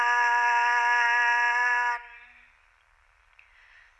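A female singing voice holds one long, steady note in a Thai blessing chant; the note ends a little after two seconds in.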